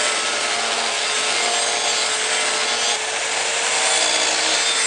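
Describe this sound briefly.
Electric angle grinder running with an abrasive disc pressed against a spring-steel knife blade: a steady motor whine under the hiss of the disc grinding the steel, shifting slightly a few times.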